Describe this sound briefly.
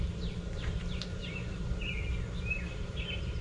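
Small birds chirping in short repeated calls over a steady low background rumble, with a faint steady high tone throughout.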